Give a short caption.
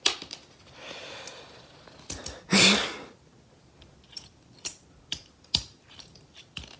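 Metal gravity claw grappling hook handled by hand, its jaws and pivots clicking and clacking irregularly as it is worked to grab a quarter.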